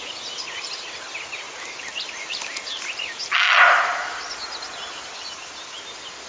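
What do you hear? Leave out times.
Roe deer barking.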